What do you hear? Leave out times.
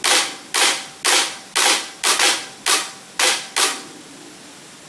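Nikon D800 DSLR shutter and mirror firing an automatic HDR bracket.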